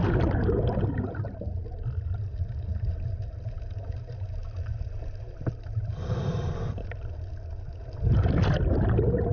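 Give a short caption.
Scuba diver breathing through a regulator underwater.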